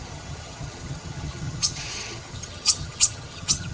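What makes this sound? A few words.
starling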